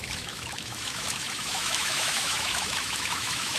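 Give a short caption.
Water splashing and fizzing at the sea surface as trevally chase a dense school of baitfish, rising and falling in swells with a few sharper splashes.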